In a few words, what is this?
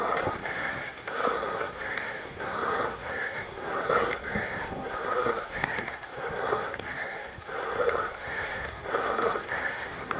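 breathing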